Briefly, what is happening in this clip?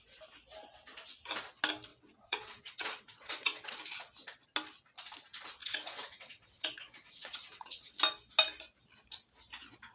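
Close eating sounds: chewing a mouthful of raw onion and ginger with rice, giving many quick, irregular mouth clicks. A metal spoon clinks and scrapes on a ceramic plate now and then.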